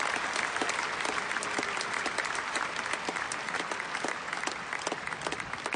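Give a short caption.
Stadium crowd applauding, with sharp nearby claps standing out of the general clapping.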